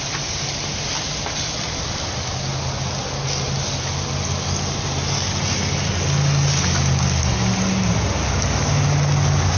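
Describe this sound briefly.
Tri-tip sizzling on a charcoal grill: a steady hiss of fat and juices on the hot grate, broken by occasional sharp pops and crackles.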